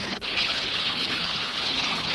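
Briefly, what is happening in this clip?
Propeller-driven C-119 cargo planes, twin piston engines running at high power on the takeoff roll, a steady noisy roar.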